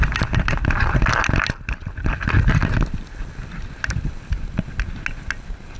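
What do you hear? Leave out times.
A dog sprinting in a burst of zoomies with a camera harnessed to its back.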